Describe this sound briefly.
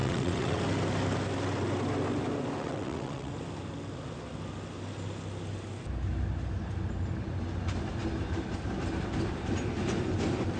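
General Electric UM12C diesel-electric locomotive with twin diesel engines working under load as it pulls a train out: a steady low engine drone.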